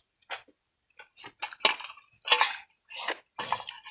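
Clinks and scrapes of stainless steel plates and a small steel bowl as people eat rice pudding by hand: a string of short, separate clatters, the loudest about two seconds in.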